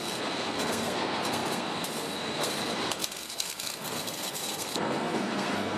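Steady machinery noise of a car-body assembly line. From about three seconds in, a hand-held arc-welding gun crackles and sizzles for about two seconds, and a steady low hum then comes in.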